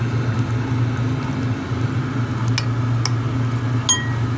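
A spoon clinks against a plate three times in the second half, the last clink ringing briefly, over a steady low hum.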